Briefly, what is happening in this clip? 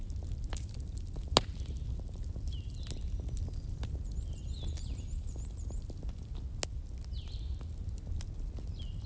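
Wood fire crackling, with a low rumble under scattered sharp pops.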